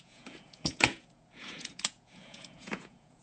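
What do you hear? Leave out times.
Irregular rustling, crinkling and light clicks of a flexible stencil sheet being handled and fitted around a lure.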